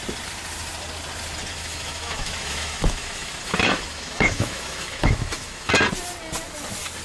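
Five sharp knocks, about one every three-quarters of a second, over a steady low hum.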